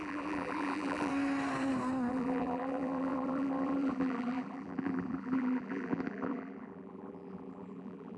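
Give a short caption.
Small hatchback rally cars passing one after another at full attack: the engines rev hard, the pitch climbing through the gears, dropping sharply on braking and climbing again out of the corners. Tyres squeal in places.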